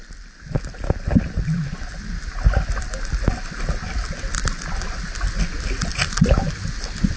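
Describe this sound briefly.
Underwater sound of a diver descending.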